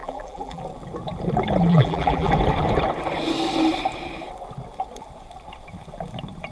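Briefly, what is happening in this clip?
Scuba diver breathing through a regulator underwater.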